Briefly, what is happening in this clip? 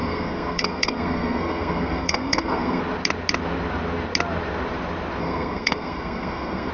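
Computer mouse button clicking: about a dozen sharp single clicks and quick double-clicks, over a faint steady background hum.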